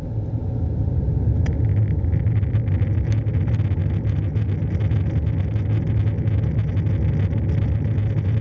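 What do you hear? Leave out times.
Embraer 190 cabin noise during the takeoff roll.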